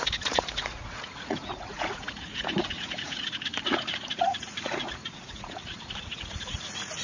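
Water splashing and dripping in short irregular strokes as hands work a bamboo fish trap and wicker basket in shallow water. A steady high hum and a few brief animal calls sit behind it.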